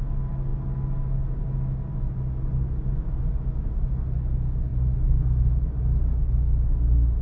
from/behind window, Mladinska, Maribor, Slovenia - streets cleaner
streets cleaner with strong collateral resonance effect
7 November 2012